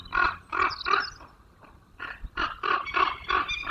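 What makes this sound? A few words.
falcon chick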